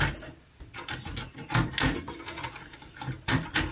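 Sharp plastic clicks and knocks from the push-pin fasteners of a stock Intel CPU cooler, twisted and pulled loose so the cooler comes free of the motherboard. There are about five separate clicks, the loudest about two seconds in.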